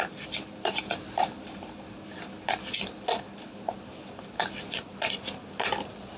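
A tarot deck being shuffled by hand: faint, irregular short snaps of cards, roughly one or two a second.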